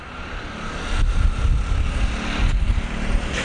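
Wind buffeting the microphone over the steady rumble of a Boeing 787-9 jet airliner on final approach to land, its noise growing slightly toward the end.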